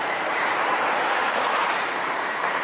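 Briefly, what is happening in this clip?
Wind blowing hard and steadily near a large tornado, a rushing noise that grows louder.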